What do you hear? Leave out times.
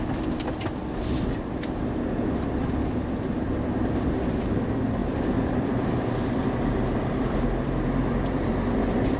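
Steady road and engine noise of a Mahindra Thar on the move, an even rumble with no marked changes.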